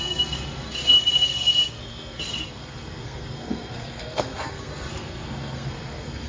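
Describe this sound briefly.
Steady low rumble of street traffic.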